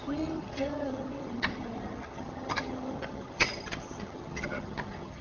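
Metal spoon stirring yogurt in a small ceramic bowl, clinking lightly against the rim and sides in a few scattered clicks, the loudest about two-thirds of the way through.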